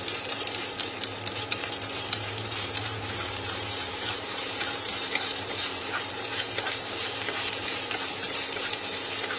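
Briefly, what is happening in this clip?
Egg-coated rice sizzling in garlic oil in a frying pan while it is stirred and broken up with chopsticks, with frequent light clicks and scrapes of the chopsticks against the pan.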